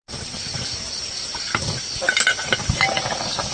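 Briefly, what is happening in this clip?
Kitchen work sounds: utensils and dishes clinking and knocking now and then, with some liquid sounds, in short scattered clicks and knocks rather than any steady noise.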